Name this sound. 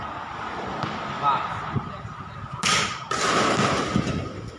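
ball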